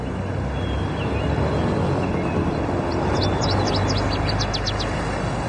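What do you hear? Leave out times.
Street ambience.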